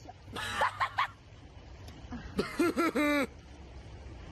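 A woman giggling and laughing in two short bursts, about half a second in and again around three seconds in, over a low steady rumble.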